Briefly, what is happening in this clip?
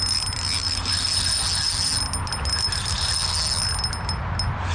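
Spinning reel being cranked to retrieve line: a steady high whir from the reel's gears and rotor.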